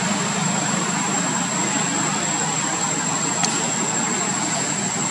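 Steady outdoor background noise: an even hiss over a low hum, with a thin, high, unchanging tone on top and one faint click about three and a half seconds in. No monkey calls.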